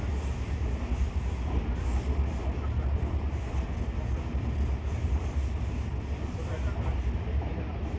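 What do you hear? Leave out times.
Passenger train coach running at speed, a steady low rumble of wheels on the track heard from an open doorway.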